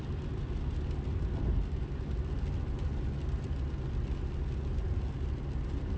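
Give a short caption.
Steady engine and road noise inside a moving car, a low rumble with tyre hiss from the wet road.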